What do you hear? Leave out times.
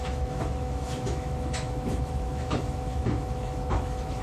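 Inside the cab of a Stuttgart rack railway railcar standing still: a steady two-note hum over a low rumble.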